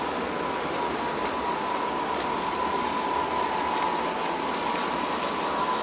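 Steady city street noise of traffic, with a steady high-pitched whine running under it.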